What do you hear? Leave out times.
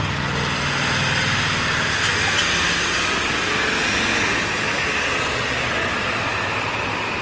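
Steady motor-vehicle noise.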